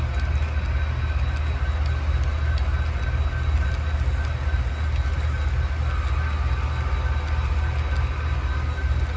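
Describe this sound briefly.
Model diesel locomotive's sound-decoder horn.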